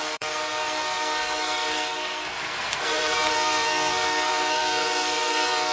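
Hockey arena goal horn blaring after a home-team goal, in two long blasts with a break of about a second between them, over crowd cheering.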